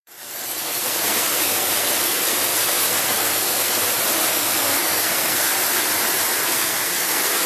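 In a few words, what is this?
pool water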